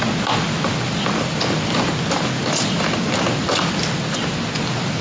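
Irregular light clicks and ticks of a small metal tool working at the edge of a 2007 white MacBook's plastic case and its screws, over a steady low hum.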